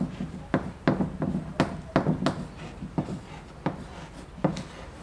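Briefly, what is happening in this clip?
Chalk writing on a wooden blackboard.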